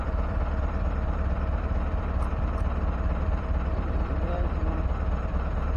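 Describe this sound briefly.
Fishing boat's engine idling steadily.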